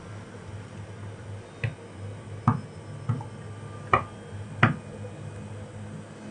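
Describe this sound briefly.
About six small sharp clicks at uneven intervals as a flat metal blade picks and pries plastic and glue off a laptop charger's USB-C plug.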